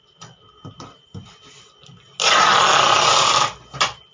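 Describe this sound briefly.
Packing tape being pulled off the roll across a cardboard box.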